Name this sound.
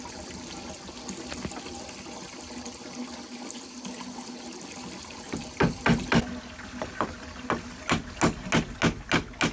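bamboo knocking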